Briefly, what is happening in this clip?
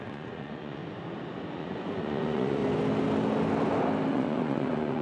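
Aprilia Tuono V4 1100's V4 engine under way, repeatedly revving up and easing back off.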